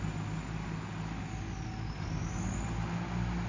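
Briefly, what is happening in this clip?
Diesel farm tractors idling with a thin steady whine.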